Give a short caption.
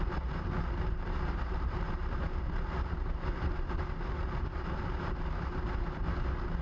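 Steady, loud travel noise of a commuting ride, a constant low rumble with a faint even hum that does not change.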